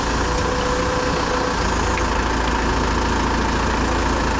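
Backhoe loader's diesel engine running steadily as its bucket digs a trench, with a faint steady whine that stops about one and a half seconds in.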